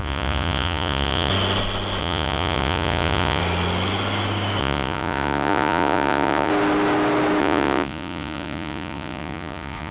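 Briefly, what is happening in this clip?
Heavy diesel tractors and forage-harvesting machinery running during corn silage chopping: a steady engine drone with a high whine over it for stretches. The sound changes abruptly several times.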